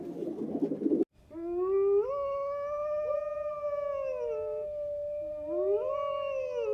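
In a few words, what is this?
wolf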